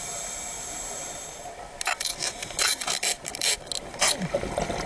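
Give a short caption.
Scuba diver breathing through a regulator underwater, in a slow cycle of a few breaths: each inhalation a steady hiss, each exhalation a crackling, rumbling burst of bubbles.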